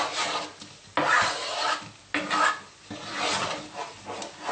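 Wooden spoon stirring thick cornmeal porridge in a pot, rasping and scraping against the pan in repeated strokes about one a second.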